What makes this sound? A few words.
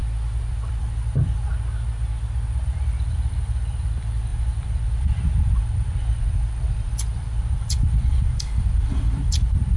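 ambience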